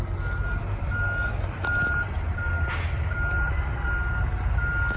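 A garbage truck's backup alarm beeping in an even rhythm, about three beeps every two seconds, over the low steady rumble of the truck's engine. The beeping stops about four and a half seconds in: the truck has finished reversing.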